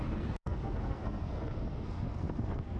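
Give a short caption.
Motorcycle engine running steadily at cruising speed, with wind rushing over the microphone.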